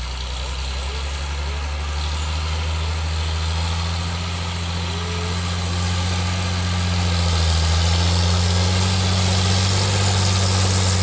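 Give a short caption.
Diesel engine of a forestry tractor working steadily as it drives uphill dragging a load of logs, growing louder as it approaches.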